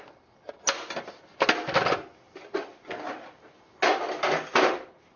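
Steel socket-set box clanking and rattling as it is handled and carried off: the sockets and ratchet shift and knock against the metal case in several bursts, the loudest about four seconds in.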